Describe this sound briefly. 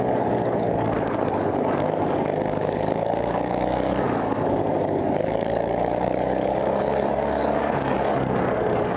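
Racing ride-on lawn mower's engine running hard under the driver, heard from on board.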